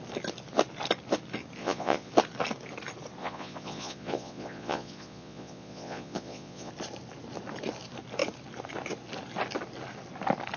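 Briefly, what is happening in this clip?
Close-miked chewing of a meal of pan-fried gyoza, kimchi and rice: irregular wet clicks and soft crunches from the mouth.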